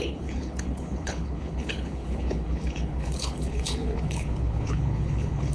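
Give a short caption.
Close-miked mouth sounds of a person eating grilled pork sausage and black-bean instant noodles: steady wet chewing with small clicks, and a few louder, sharper bites standing out. A steady low hum runs underneath.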